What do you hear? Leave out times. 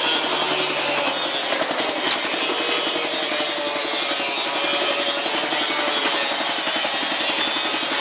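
Riding mower's 12.5 hp Craftsman single-cylinder engine running as the mower is driven, its pitch shifting now and then. A loud, steady rushing noise lies over it.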